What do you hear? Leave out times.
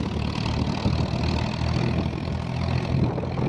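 Tractor-driven wheat thresher running steadily: the tractor engine turns the thresher's belt pulleys through a drive shaft, with a steady low engine hum under the rushing noise of the threshing machinery.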